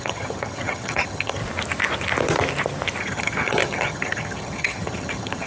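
A cat chewing crunchy food: irregular crisp crunches, with the loudest come in two short bursts of crunching in the middle and a single sharp click near the end.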